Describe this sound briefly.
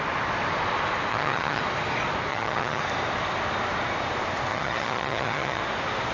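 Steady rushing noise of road traffic, even and unbroken, with no distinct engine note or impacts.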